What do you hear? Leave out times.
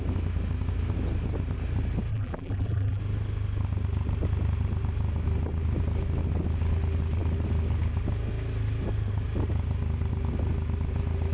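The engine of a moving road vehicle running steadily, heard from on board as an even low drone with road noise and a few light rattles.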